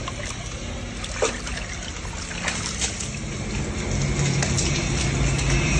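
Water trickling from a tap into a stone basin, with a few short splashes as a wet golden retriever puppy climbs out.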